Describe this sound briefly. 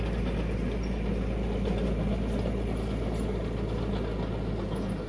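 Heavy machinery's diesel engine running steadily, a deep even rumble, with faint scattered clanks.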